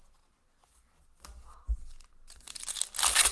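Foil wrapper of a hockey card pack torn open by hand: a crinkly rip lasting about a second near the end. Before it, soft clicks of cards being handled and a short low bump about one and a half seconds in.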